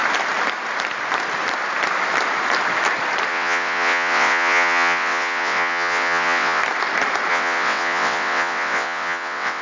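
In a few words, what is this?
crowd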